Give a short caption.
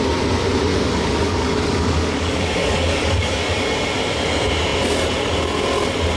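Rotary barrel grinder's cutting head skiving the inside wall of a wooden cask: a steady, loud machine grinding run.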